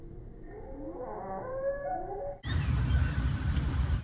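Several short animal calls gliding up and down in pitch, then about two and a half seconds in an abrupt switch to a loud, low rumbling noise.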